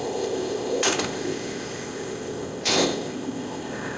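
Akai X-360 reel-to-reel tape recorder's transport clunking twice as its push-button controls are pressed, about two seconds apart, the second clunk louder. A faint steady hum runs underneath.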